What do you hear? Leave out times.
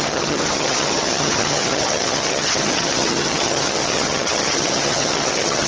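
Strings of firecrackers in a hand-lit mascletà going off in a dense, unbroken rattle of bangs that merges into a loud, steady noise.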